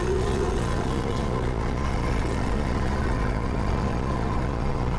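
An engine idling steadily, a constant low hum with no change in speed.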